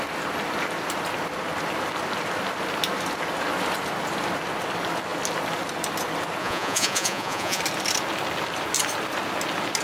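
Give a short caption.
A large pot of water at a rolling boil, bubbling and hissing steadily as spaghetti cooks in a perforated steel pasta basket.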